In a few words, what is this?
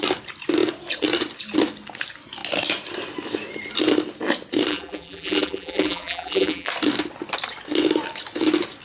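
ice chewing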